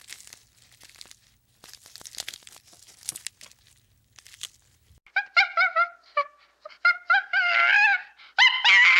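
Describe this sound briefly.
Goose honking.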